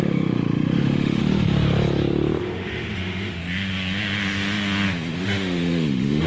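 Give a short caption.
Off-road dirt bike engines revving hard, the pitch climbing and dropping again and again as the throttle is worked.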